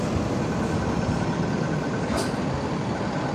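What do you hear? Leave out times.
NYPD International dump-body barrier truck's diesel engine running amid steady street traffic noise.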